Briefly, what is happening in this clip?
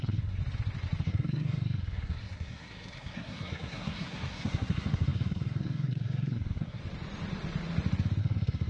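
Motorcycle engine running while riding, its pitch rising and falling repeatedly as the throttle opens and closes, with rushing road and wind noise at times.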